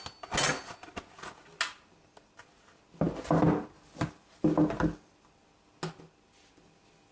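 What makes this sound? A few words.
cutlery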